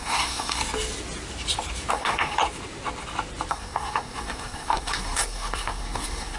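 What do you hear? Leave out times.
Irregular light metallic clinks and clicks of Pioneer P40 chainsaw parts being handled as its top cover is taken off.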